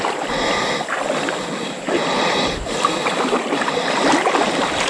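Shallow river water sloshing and splashing as someone wades through it, with uneven surges of splashing rather than a steady flow.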